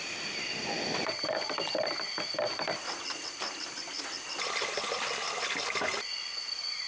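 Night insects calling, a steady high-pitched drone with a pulsing trill over it. A quick run of clicks and knocks comes about one to two and a half seconds in.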